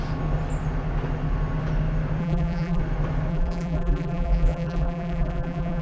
Croatia, Ferry - Rapska Plovidba
Sony PCM-D50 wide